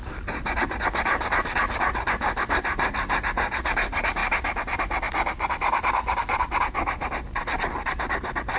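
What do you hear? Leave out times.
400-grit wet-or-dry sandpaper rubbed by hand along the edge of a stitched leather holster in rapid back-and-forth strokes.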